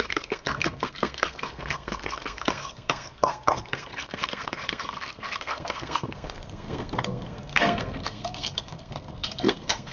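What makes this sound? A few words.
mixing bowl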